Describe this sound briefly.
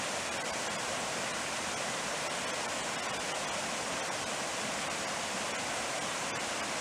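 Fast-flowing rocky creek rushing over small cascades: a steady, unbroken rush of water.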